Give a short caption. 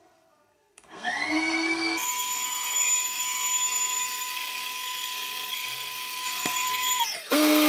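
Marlin electric boat pump inflating a PVC inflatable boat's compartment.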